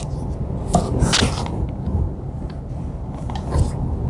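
Workbench handling sounds: a few short, sharp knocks and clicks, the loudest about a second in, as a small wooden block is set down on the wooden bench and a cordless drill is handled.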